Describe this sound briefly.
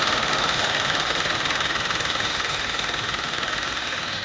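Massey Ferguson 1035 DI tractor's three-cylinder diesel engine running steadily under load while pulling a tined cultivator through dry soil.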